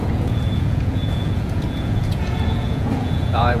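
Steady low background rumble, with faint high-pitched beeps recurring about every half second; a voice starts near the end.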